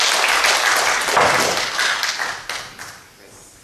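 Audience clapping, dense and loud at first, thinning out and dying away about three seconds in.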